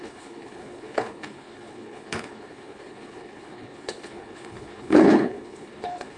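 A wire whisk working in cake batter in a steel bowl, heard as a few separate sharp clicks against the bowl, with one short, loud noisy burst about five seconds in.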